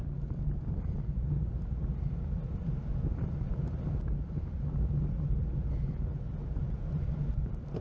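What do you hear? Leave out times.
Steady wind buffeting the microphone of an action camera on a racing bicycle riding in a pack at speed, a loud low rushing.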